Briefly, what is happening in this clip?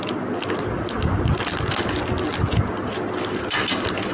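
Hands opening a parcel and handling a rolled shelf liner sheet: crinkling and scraping of packaging.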